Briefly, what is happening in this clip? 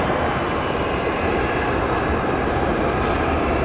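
Loud, steady jet-engine noise of an Airbus A319 airliner landing and rolling out on the runway.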